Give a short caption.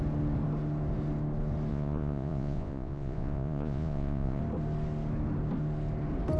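Boat engine running steadily, with wind on the microphone and water noise.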